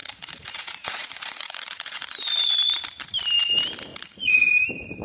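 Ground fireworks crackling continuously as they spray sparks, with four whistles about a second apart, each gliding slightly down and each pitched lower than the one before.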